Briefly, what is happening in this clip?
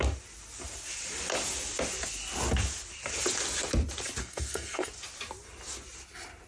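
Hands handling packaging: rustling with a series of knocks and taps.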